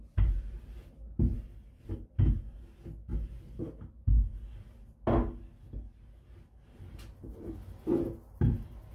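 Rolling pin working dough out thin on a floured surface: a series of irregular knocks and thumps, the loudest about five seconds in.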